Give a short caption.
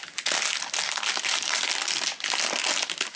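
Silver foil blind-box bag crinkling and crackling as it is handled and worked open by hand, a dense run of quick crackles.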